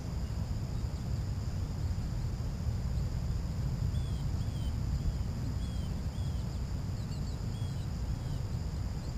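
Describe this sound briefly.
Steady high insect trill, typical of crickets, with a few short bird chirps, over a louder low steady rumble.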